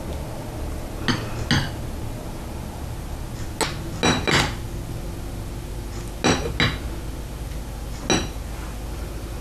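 Kitchen dishes and utensils clinking: about eight sharp clinks, several in quick pairs, each with a brief ring.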